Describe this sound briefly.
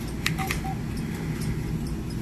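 LG CU400 phone's key tones: faint short beeps of one pitch, some single and some in quick pairs or threes, with soft clicks of its keys as its menus are scrolled.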